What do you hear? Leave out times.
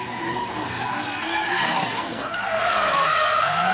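Two BMW E30 drift cars sliding in tandem: the engines rev up and down constantly over loud, continuous tyre squeal, with the pitch of both rising and falling as the cars swing through the slides.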